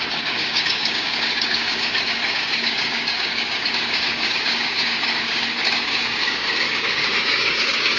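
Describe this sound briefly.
Amphibious pontoon excavator's diesel engine and tracks running steadily as it moves along the river.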